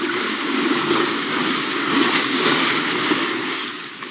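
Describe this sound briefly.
African elephant splashing in a shallow waterhole, kicking and sloshing the water in bouts. A few quick, even splashes open it; after a quieter spell comes a long stretch of heavy splashing.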